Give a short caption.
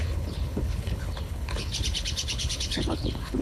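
A small bird chirping.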